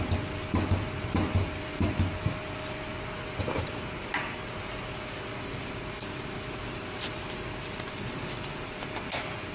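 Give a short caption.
Hands handling a tape dispenser and small tools on a cutting mat.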